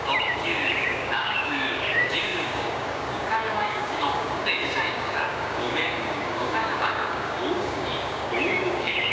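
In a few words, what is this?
diesel train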